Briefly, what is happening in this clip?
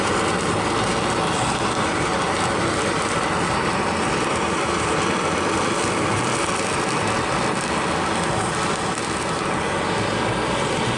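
Steady roadside traffic noise, motor vehicles running past without a break.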